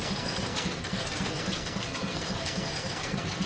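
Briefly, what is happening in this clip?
Old flat-belt drill press driven from a steam-powered overhead line shaft, running steadily and drilling, with a fast, even mechanical clatter from the belts, pulleys and gearing.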